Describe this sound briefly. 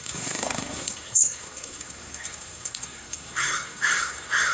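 Birds' wings flutter as they come and go at a feeder.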